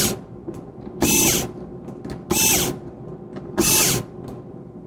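Hitachi DB3DL2 cordless screwdriver backing screws out of a graphics card's circuit board in four short runs, each about half a second long and about 1.3 s apart. The footage is played at three times speed, which shortens the runs and raises the motor's whine.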